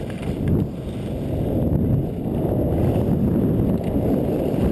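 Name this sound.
wind noise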